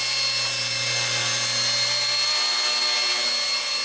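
Micro electric RC Bell 222 Airwolf helicopter in flight, its small electric motors and rotors giving a steady high whine. A lower hum under it drops away about two-thirds of the way through.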